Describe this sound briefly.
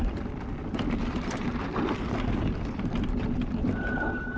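Electric dirt bike with a 72 V hub motor riding over a rough dirt trail.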